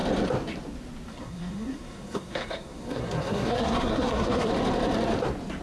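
Janome sewing machine stitching a coat sleeve hem in two runs. The first stops just after the start, with a few clicks in the pause. The second, longer run fills the second half and ends with a sharp click.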